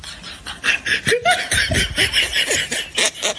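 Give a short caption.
Laughter.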